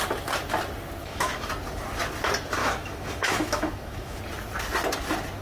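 Green woven plastic sack rustling and crackling in short bursts as it is pulled up around a stack of moulded plastic seat bases and bunched closed, with a few sharp clattering knocks, over a low steady machine hum.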